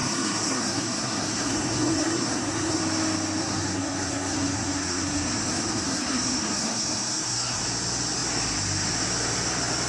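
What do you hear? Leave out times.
Toyota LandCruiser 80 Series 4.2-litre six-cylinder turbo diesel running under load as it crawls up a rutted dirt track.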